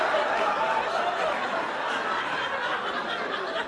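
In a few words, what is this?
audience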